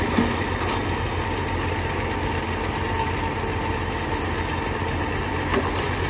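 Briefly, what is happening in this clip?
Heavy earthmoving machinery's diesel engine running steadily.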